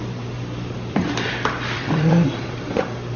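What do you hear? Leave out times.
A steady low electrical hum from a kitchen appliance.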